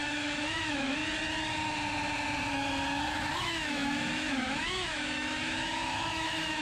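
FPV quadcopter's brushless motors and propellers whining steadily, the pitch swooping up and down with throttle changes about a second in and again around three and a half and five seconds.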